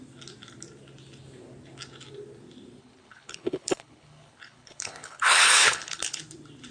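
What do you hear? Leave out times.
Biting and crunching on something held at the mouth, close to the microphone.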